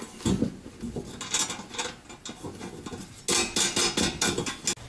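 Light metallic clinks and rattles of slotted steel angle being fitted together by hand. A few scattered clinks come first, then a quicker run of them about three and a half seconds in that stops abruptly about a second later.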